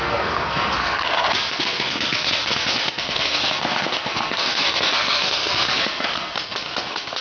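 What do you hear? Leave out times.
Paintball markers firing: scattered pops over close rustling.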